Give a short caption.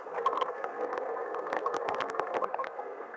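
Boat breaking through thick lake ice.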